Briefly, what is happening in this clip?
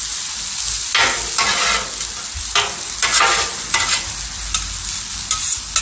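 Metal spatulas scraping and clacking on the steel top of a Blackstone griddle as shredded hash browns sizzle in oil, a long string of short scrapes.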